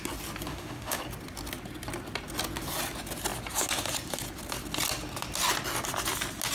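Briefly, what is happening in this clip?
A sheet of origami paper being folded and creased by hand.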